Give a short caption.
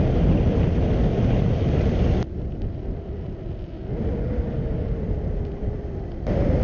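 Wind buffeting and rushing over an action camera's microphone while riding a mountain bike, with the rolling noise of the bike; the noise stops and starts abruptly several times at cuts between clips.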